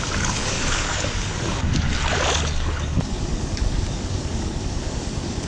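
Wind buffeting the microphone outdoors: a steady, fairly loud rush with a low rumble.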